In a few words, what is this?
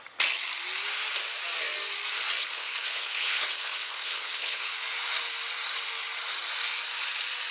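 angle grinder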